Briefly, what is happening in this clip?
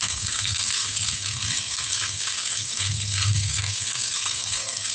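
Marinated meat chops and corn sizzling on an electric tabletop grill.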